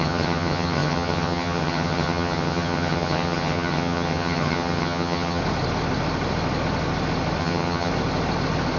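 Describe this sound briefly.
Tractor engine idling steadily, a continuous low hum.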